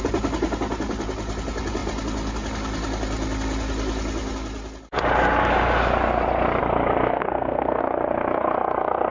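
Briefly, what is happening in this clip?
Helicopter rotor and turbine sound: first a helicopter running close by on the ground.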